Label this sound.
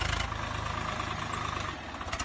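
tractor engine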